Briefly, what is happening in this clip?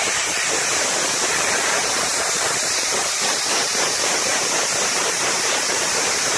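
Wet abrasive blasting nozzle spraying water, grit and compressed air onto a steel armoured hull: a loud, steady hiss without a break.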